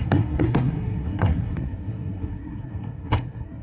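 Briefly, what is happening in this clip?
Professional aerial firework shells bursting in rapid volleys of sharp bangs, with a low rumble carrying on between the reports.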